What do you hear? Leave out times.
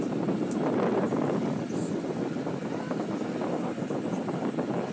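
Steady, loud wind buffeting the microphone on the open deck of a ferry under way, with the ferry's running noise underneath.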